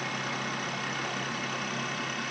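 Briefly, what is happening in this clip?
Slant-bed CNC lathe with a powered tool turret cutting concentric grooves into the face of a metal disc.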